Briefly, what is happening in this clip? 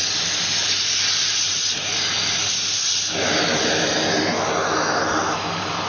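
Parkside POF 1200 C2 plunge router running and cutting into a wooden block, its motor whine sagging and recovering as the bit bites into the wood.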